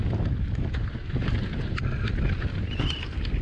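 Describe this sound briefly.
Wind rushing over the microphone with the rumble and rattle of an electric mountain bike jolting down a rough dirt trail.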